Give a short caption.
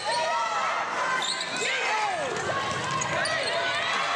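Basketball game on a hardwood court: a ball bouncing, with many short, rising and falling sneaker squeaks from players running.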